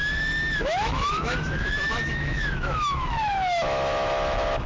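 Police car siren wailing in two slow sweeps, each rising and then falling in pitch, over low car rumble. The second sweep cuts off abruptly about four seconds in, and a steady, even tone takes over.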